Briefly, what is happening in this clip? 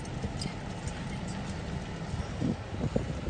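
Car running, a steady low rumble heard from inside the cabin, with scattered light clicks and rattles.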